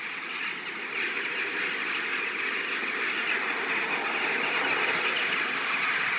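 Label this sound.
corvid flock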